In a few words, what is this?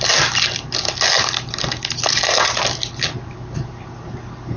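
card pack wrapper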